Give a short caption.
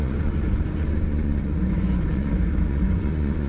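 1968 milk truck's engine running steadily as the truck drives, heard from inside the open cab.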